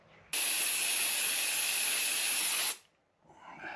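Can of compressed air (air duster) blowing one steady burst of about two and a half seconds at a camera to clear dust. It starts about half a second in and cuts off suddenly.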